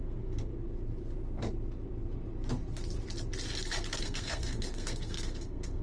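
Trading cards being handled and shuffled in the hands: a few single crisp clicks of card stock, then a quick run of clicking and rustling as the cards are flipped through the stack, a little past the middle.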